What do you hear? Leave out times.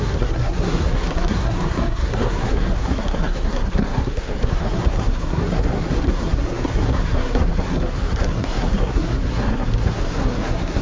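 Steady wind rush on the microphone of a motorcycle underway, over a low rumble of engine and road noise.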